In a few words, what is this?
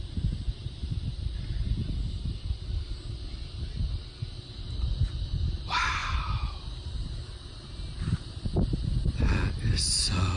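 wind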